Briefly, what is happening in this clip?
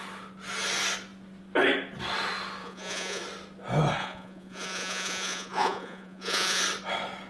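A man's heavy breathing under a 225-pound barbell bench press: short, sharp breaths as he braces.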